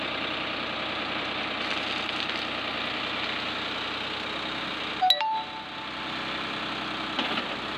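New Holland tractor's diesel engine running steadily at idle, with one sharp metallic strike and a brief ring just under five and a half seconds in.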